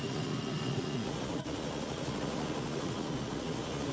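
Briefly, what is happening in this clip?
Helicopter turbine engine running, heard from inside the cabin: a steady high whine over a low drone.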